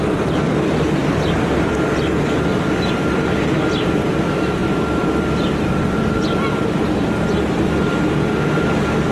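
Steady low drone of a small fishing boat's engine as it approaches, under an even wash of sea noise, with short high bird chirps every second or so.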